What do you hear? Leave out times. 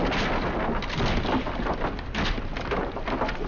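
A large explosion.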